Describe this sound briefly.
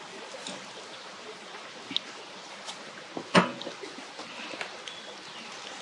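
Pieces of pork sizzling on a charcoal grill, a steady hiss, with scattered sharp clicks and clacks.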